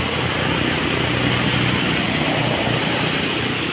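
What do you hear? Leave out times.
Floodwater in a creek swollen by continuous rain, rushing fast and muddy over rocks with a steady noise of water.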